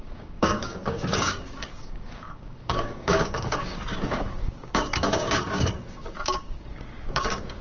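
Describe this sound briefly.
Bent, rusty scrap steel tubing clanking and rattling as it is handled and loaded, in several bursts of metallic clatter.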